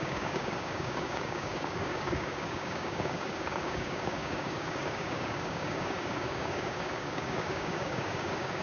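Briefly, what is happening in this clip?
Heavy rain falling steadily on a sailboat's deck and canvas, an even hiss with a few louder drips scattered through it.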